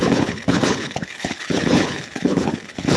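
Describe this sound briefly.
Consumer fireworks cake going off: a rapid, continuous string of shots and crackling bursts.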